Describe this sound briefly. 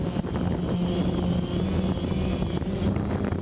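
DJI Phantom quadcopter's electric motors and propellers running steadily, heard loud and close from the camera mounted on the drone: a constant low hum with a higher whine that wavers slightly in pitch as the craft flies.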